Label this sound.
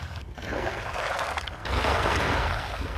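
waves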